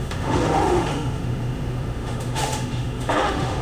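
A kitchen drawer sliding open with a scrape, then shut with two short knocks, off camera.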